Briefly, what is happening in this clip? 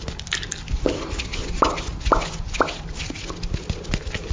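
Close-up mouth pops made with the hands cupped at the lips.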